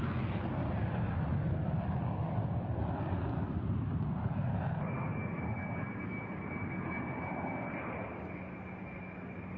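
Jet aircraft in flight: steady rushing engine and air noise, heaviest in the low range, with a steady high whine joining about halfway through.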